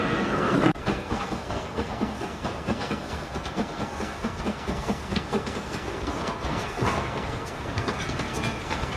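The end of a rake of passenger coaches running past, wheels on the rails with a faint squeal, cut off abruptly about half a second in. Then an LMS Black Five 4-6-0 steam locomotive, No. 5428, approaches slowly, its wheels giving irregular clicks and knocks over the rail joints and pointwork.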